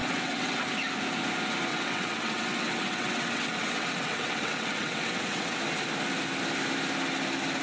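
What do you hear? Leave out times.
Railway ballast-cleaning machine at work: its engines running steadily while the toothed digging wheel churns through track ballast, a constant dense noise of machinery and grinding stone with a faint steady hum.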